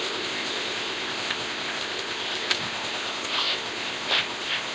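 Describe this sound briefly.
Sliced onions sizzling in hot oil in a frying pan, just added and starting to fry: a steady hiss with a few soft crackles.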